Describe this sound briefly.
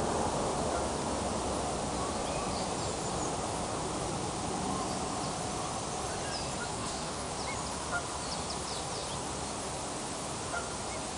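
Outdoor ambience.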